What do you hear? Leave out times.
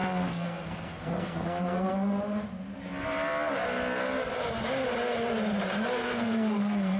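Rally car engines at full throttle on a stage, the engine note climbing and dropping sharply with each gear change and lift.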